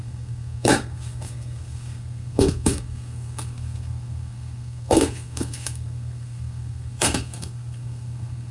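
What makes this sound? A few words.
marker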